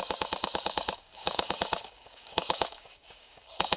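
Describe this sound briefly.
Airsoft rifles firing on full auto in several quick bursts of rapid clicking shots.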